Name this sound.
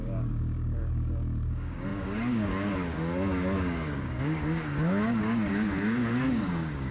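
snowmobile engine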